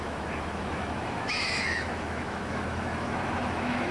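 A single harsh, rasping bird call, about half a second long, about one and a half seconds in, over a steady low background hum.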